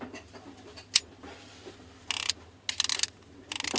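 Handling noise from a manual-focus Nikon lens turned in gloved hands. There is a sharp click about a second in, then three short bursts of rapid ticking and rasping, which sound like the lens's rings and metal mount being worked.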